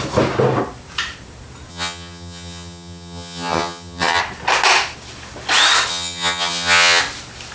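Tools and hardware being handled at a workshop shelf: scattered clicks, knocks and light rattles, with two longer rattling noises about five and a half and seven seconds in.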